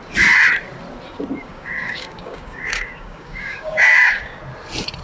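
Crows cawing, two loud harsh caws about half a second and four seconds in, with softer calls between them.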